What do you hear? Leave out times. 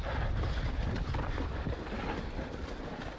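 Electric mountain bike descending a rough forest trail: wind rushing over the camera microphone, knobby tyres rolling over dirt, leaves and rocks, and frequent knocks and rattles from the bike's frame and suspension.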